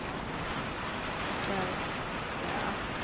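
Hurricane rain falling steadily on wet grass and pavement, an even hiss with no let-up.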